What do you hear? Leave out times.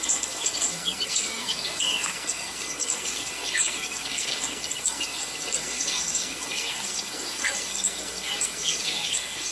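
A dense, continuous chorus of birds chirping and calling, many overlapping high calls with occasional sharper notes standing out.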